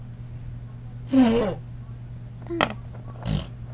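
A girl's short, loud non-word vocal sound about one and a half seconds in, breathy with a voice in it, like a sneeze or an exasperated huff. A brief voiced blip and a breathy puff follow near the end, over a steady low hum.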